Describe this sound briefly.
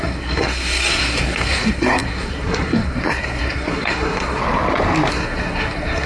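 Outdoor crowd ambience: faint voices of nearby people talking, with occasional sharp clicks and a low steady rumble underneath.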